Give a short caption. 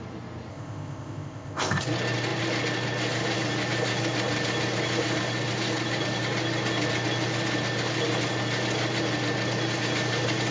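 Metal lathe switched on, its motor and gearing running at a steady hum with a thin high whine.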